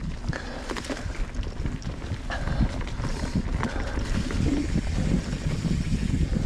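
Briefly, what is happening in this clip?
Trek Fuel EX 7 full-suspension mountain bike ridden down a damp dirt trail: tyres rumbling over the ground and the bike knocking and rattling over bumps, with wind rumbling on the microphone.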